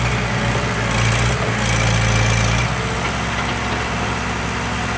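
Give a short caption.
Diesel engines of a Mitsubishi BD2F crawler bulldozer and a tracked excavator running.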